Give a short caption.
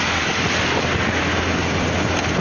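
Wind rushing over the phone's microphone on a moving motorcycle, a steady roar with a constant low hum underneath.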